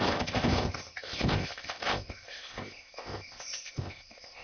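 Scattered soft knocks, clicks and rustles of people eating by hand from a shared bowl while sitting on a bamboo floor, fading towards the end. Crickets chirp steadily underneath.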